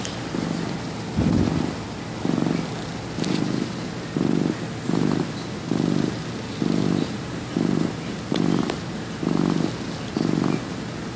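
Flame point Siamese cat purring steadily while being scratched around the ear, in low, even pulses about one a second as it breathes in and out. A few faint sharp clicks come through on top.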